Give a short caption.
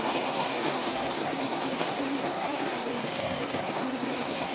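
Steel-mill continuous-casting and billet-transfer machinery (roller tables and chain transfer) running: a steady mechanical hum with one constant low tone over a wide hiss.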